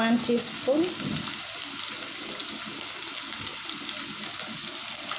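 Chopped red onions frying in hot cooking oil in a stainless steel pot, sizzling steadily with frequent small crackles.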